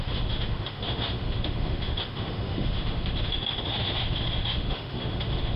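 Juvenile Natterer's bat making faint, rapid scratchy clicks and rustles, busiest a little past the middle, over a low steady hum.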